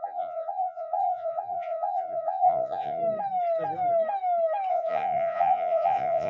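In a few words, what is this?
siren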